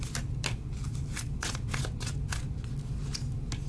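A deck of oracle cards shuffled by hand: a quick, uneven run of light card clicks and flicks. The cards are then set down onto the table spread.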